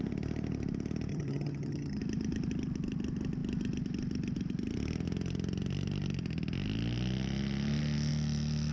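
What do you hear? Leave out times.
Engine of a 116-inch Skywing NG radio-controlled aerobatic airplane running steadily at idle.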